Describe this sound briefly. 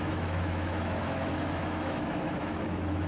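Class 185 diesel multiple unit drawing into the platform, a steady rumble that slowly grows louder.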